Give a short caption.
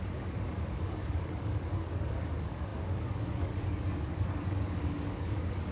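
A steady low drone, like an engine or motor running, with an even background hiss.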